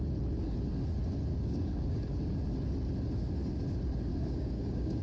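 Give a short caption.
Jet airliner cabin noise heard from a window seat beside the wing-mounted turbofan engine during the descent to land: a loud, steady low rumble of engine and airflow with a faint, even hum above it.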